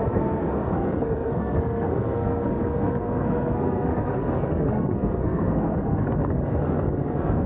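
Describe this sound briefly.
Two-stroke racing kart engine running hard.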